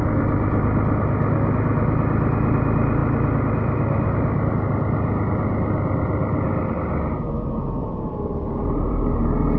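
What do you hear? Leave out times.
Inside a moving city bus.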